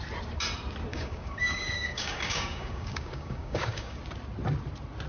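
Wire-mesh kennel gate clanking as it is opened, with a short high squeak about one and a half seconds in, and a few scattered knocks as a steel food bowl is set down.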